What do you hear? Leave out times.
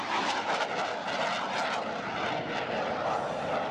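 Screamin' Sasquatch, a Waco biplane fitted with a Pratt & Whitney R-985 nine-cylinder radial turning a Hartzell propeller and a GE CJ610 turbojet under its belly, flying an aerobatic pass.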